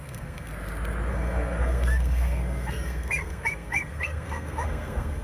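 Puppies whimpering: about seven short, high-pitched rising-and-falling cries, starting about one and a half seconds in and coming in quick succession. The puppies had been abandoned tied in a sack.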